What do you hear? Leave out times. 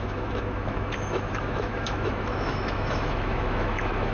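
Close-miked crunchy bites and chewing of a raw cucumber slice.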